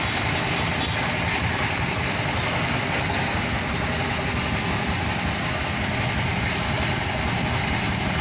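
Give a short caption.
HVLP paint spray gun hissing steadily as it sprays paint onto a car bumper, over a steady mechanical rumble.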